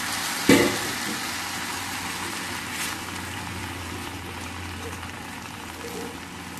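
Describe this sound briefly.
Food frying in hot oil in a clay pot.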